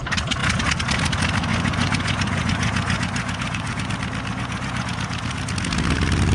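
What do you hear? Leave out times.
Aero engine of a Fokker Dr.I replica triplane running with the propeller turning.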